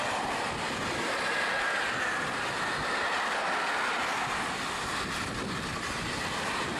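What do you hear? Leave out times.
Freight wagons rolling past close by: a loud, steady clatter of steel wheels on rail, with a faint wavering high squeal from the wheels.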